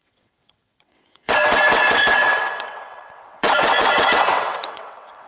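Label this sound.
pistol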